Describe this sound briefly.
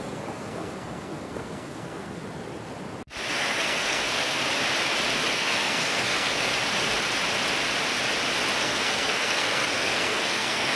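Swollen storm-fed river rushing steadily.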